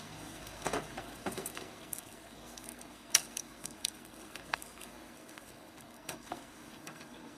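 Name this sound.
printer parts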